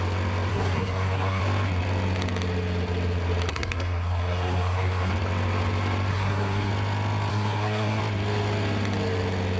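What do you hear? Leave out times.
1972 BMW R75/5's air-cooled flat-twin engine running hard at racing speed, heard from on board.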